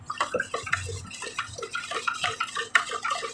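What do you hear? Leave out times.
Metal spoon stirring liquid in a stainless steel mug, clinking and scraping against the sides in quick runs.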